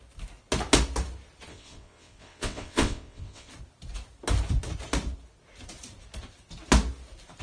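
Boxing gloves punching a hanging Rosomakha heavy bag: short bursts of one to three sharp thuds with pauses of a second or so between them.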